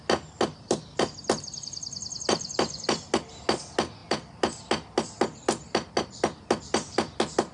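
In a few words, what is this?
hammer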